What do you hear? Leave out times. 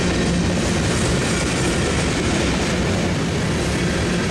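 Freight cars of a long mixed train, covered hoppers, tank cars and lumber-loaded flatcars, rolling steadily past, with wheels clicking over the rail joints and a continuous rumble.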